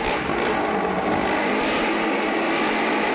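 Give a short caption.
Two motorcycles ridden round the vertical plank wall of a wall-of-death drum, their engines running hard together in a loud, steady, overlapping drone with no let-up.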